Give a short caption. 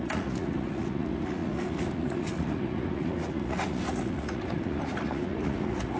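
Hands bending and pressing a sheet of white cardboard along its creases on a tabletop.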